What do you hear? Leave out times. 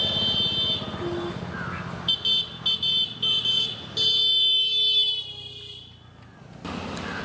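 Road traffic.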